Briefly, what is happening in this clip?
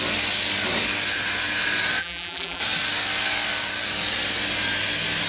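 Electric sheep-shearing handpiece on an overhead drive running as it shears a sheep: a loud, steady buzzing hiss of comb and cutter through the fleece over a low drive hum.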